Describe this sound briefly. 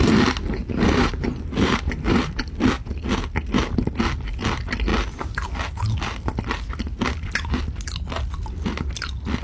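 Close-miked chewing of crispy fried food, with a steady run of irregular crunches.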